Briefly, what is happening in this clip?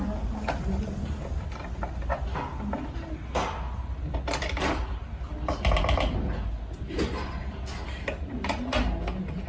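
Irregular plastic clicks and knocks as a Eufy X8 Hybrid robot vacuum's main roller brush is handled and fitted back into the robot's underside, with the brush cover pressed into place.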